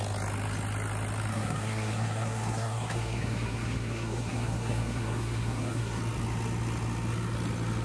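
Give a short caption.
Powertrac Euro 50 tractor's three-cylinder diesel engine running steadily at road speed, a constant low drone.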